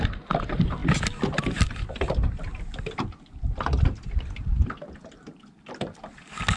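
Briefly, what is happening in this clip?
Irregular knocks and handling noise on a fishing boat, over water moving against the hull.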